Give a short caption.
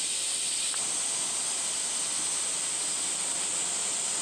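Chorus of summer cicadas: a steady high-pitched hiss.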